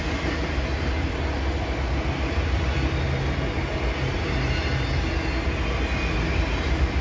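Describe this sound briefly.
A long freight train of enclosed autorack cars rolling steadily past, with a continuous, unbroken rumble of steel wheels on the rails.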